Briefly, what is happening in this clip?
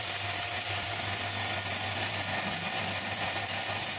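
Wood lathe running steadily with a low, even hum as the spindle turns.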